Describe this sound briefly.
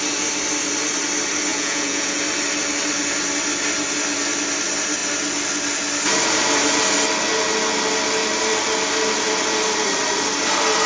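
Band sawmill running, its blade cutting through a eucalyptus log with a steady high hiss and whine. The sound changes abruptly several times.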